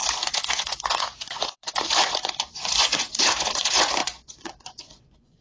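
Foil wrapper of a football trading-card pack being torn open and crinkled in the hands, in two long crackly stretches followed by a few lighter rustles.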